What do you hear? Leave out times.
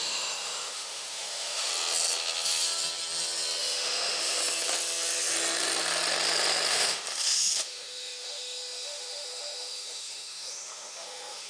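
Cordless oscillating multi-tool running steadily with a constant buzzing hum while its blade cuts down PVC pipes. A rasping cutting noise swells and fades as the blade bites.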